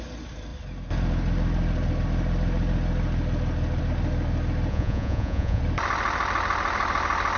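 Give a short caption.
Muddy water rushing steadily over a small weir.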